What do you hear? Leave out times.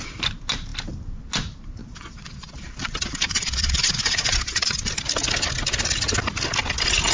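Hand ratchet clicking as the mounting bolts of a Helix Overdrive fuel-pump drive are run down and tightened. A few separate metal clicks come first.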